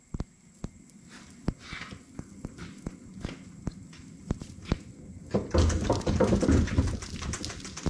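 Scattered light clicks and steps, then, about five and a half seconds in, a loud rumbling and rattling as a wheeled cart carrying a sheet-metal generator housing is rolled along over the floor.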